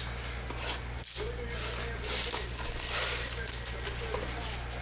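Cellophane shrink wrap being torn off a trading-card box and crumpled in the hands: irregular crinkling with a couple of sharp crackles, over a steady low hum.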